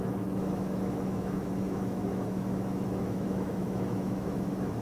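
Large wire (cable) ferry's drive machinery running with a steady hum: one strong low tone over an even rumble.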